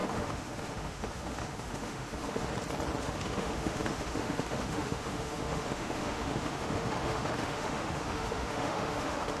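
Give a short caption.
Heavy rain pouring onto pavement and a wet road, a dense, steady hiss of rain.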